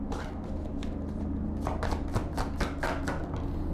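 A deck of Gilded Tarot Royale cards being shuffled by hand: a run of quick card slaps and clicks that comes faster and thicker in the second half.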